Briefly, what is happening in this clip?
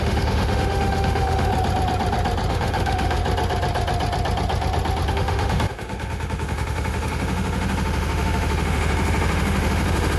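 Escort Steeltrac 15 mini tractor's engine running as the tractor drives with a chisel plow mounted, with a rapid, even engine beat.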